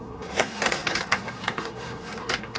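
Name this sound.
plastic bag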